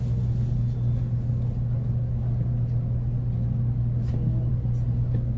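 Steady low hum and faint noise of an N700A Shinkansen carriage interior.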